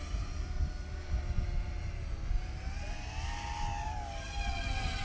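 Small FPV racing quadcopter's electric motors whining overhead, the pitch rising and falling as the throttle changes, over a low rumble.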